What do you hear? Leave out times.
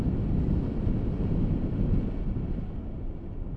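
Wind buffeting the microphone of a camera carried through the air on a tandem paraglider in flight.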